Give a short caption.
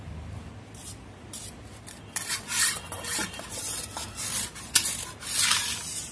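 Peeled raw potato grated on a small metal hand grater.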